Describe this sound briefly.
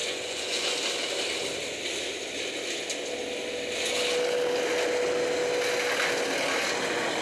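Brush chipper running with a steady hum.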